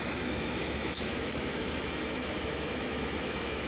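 Steady drone of an aircraft engine running, with a low hum and a few steady tones, and a short click about a second in.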